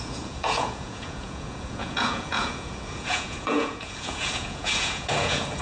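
A series of sharp metal clinks and knocks, about seven in all, the loudest about three and a half seconds in, as metal tools and engine parts are handled.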